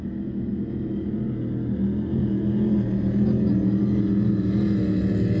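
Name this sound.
powerboat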